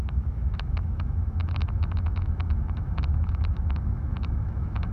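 Steady low rumble of a car's engine and road noise heard from inside the cabin as the car moves, with scattered sharp clicks and ticks at irregular intervals.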